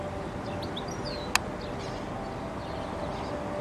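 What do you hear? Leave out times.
Small songbirds chirping, short high notes scattered throughout, over a steady low hum with several pitches.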